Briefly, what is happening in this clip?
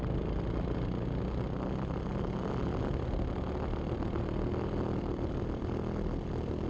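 Engine of a racing vehicle running hard around a circuit, heard close up from an onboard camera.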